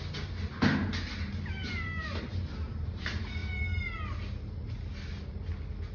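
A domestic cat meowing twice, each call under a second long and falling in pitch. A sharp thump about half a second in, just before the first meow, is the loudest sound.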